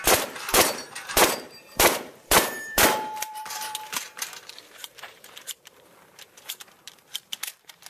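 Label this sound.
shotgun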